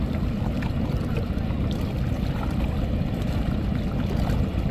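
Steady low rumble of wind buffeting the microphone and river water.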